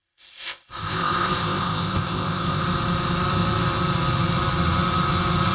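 A brief whoosh about half a second in, then a steady machine hum with several held tones over a low rumble.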